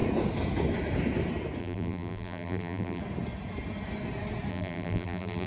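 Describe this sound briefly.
Freight cars of a mixed freight train rolling past at close range, with a steady rumble and clatter of wheels on rail. The grade crossing's bells ring throughout, faint under the train.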